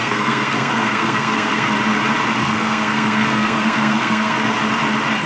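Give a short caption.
Countertop blender running at full speed, churning small soft balls in liquid, with a steady hum under the churning.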